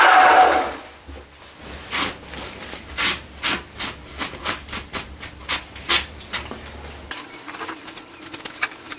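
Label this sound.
power tool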